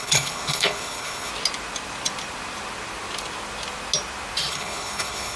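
A few light, sharp clicks and taps from hands working a multimeter probe on the circuit board of an opened plastic smoke alarm: a cluster of the loudest ones within the first second, a few fainter ones after, and two more about four seconds in.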